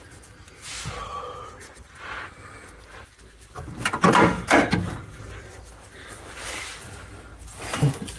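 Scattered clinks and knocks of metal parts as nuts are fitted by hand onto the bolts of a rear subframe brace under a car, with two sharper knocks about halfway through and another near the end.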